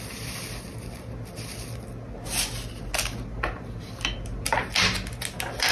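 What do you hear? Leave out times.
Small plastic bags of diamond-painting resin drills being handled, crinkled and emptied.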